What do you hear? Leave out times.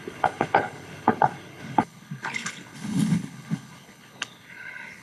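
Dough being kneaded by hand in an aluminium bowl.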